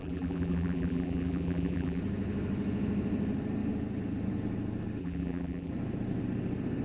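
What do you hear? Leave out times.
Ford crew-cab pickup driving.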